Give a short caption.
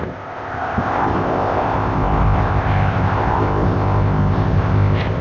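Road traffic on a busy street: a steady wash of passing cars.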